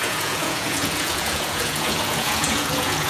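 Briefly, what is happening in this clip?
Bathtub faucet running, water pouring from the spout into a full tub with a steady rushing splash.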